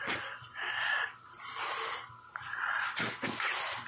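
Malamute breathing through its nose as it mouths a person's hand, with a few soft clicks.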